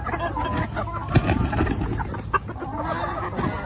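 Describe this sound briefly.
A flock of hens and roosters clucking and calling over one another without a break, with a rooster crowing among them.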